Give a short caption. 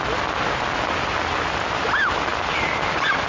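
Steady rain falling, a constant even hiss.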